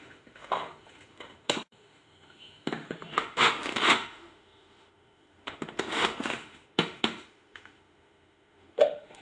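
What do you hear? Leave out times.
Hand-operated push-down chopper being plunged over and over, its blades crunching through peeled garlic cloves in a plastic bowl, with clacks of the plastic plunger and lid.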